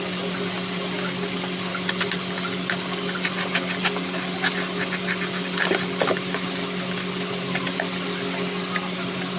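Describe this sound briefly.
A utility knife cutting into a cardboard box, heard as scattered short clicks and scrapes as the blade scores the card and the box is handled, over a steady low motor hum such as an electric fan.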